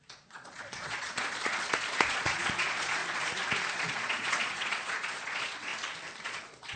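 Audience applauding, a dense patter of many hands that builds about half a second in and dies away near the end.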